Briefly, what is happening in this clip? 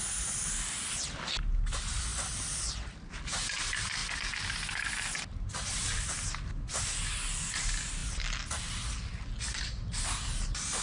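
Aerosol spray paint can hissing in short strokes with brief gaps between them as outline lines are sprayed.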